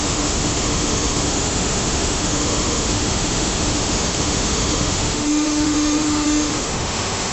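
CNC router spindle running with a steady whine while a conical bit cuts a square wooden post turning on the rotary axis, under a loud continuous machining noise.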